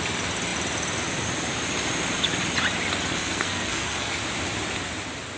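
Leaves and stems rustling and brushing against a phone's microphone as it is carried through dense undergrowth, a steady scratchy noise with a few small clicks.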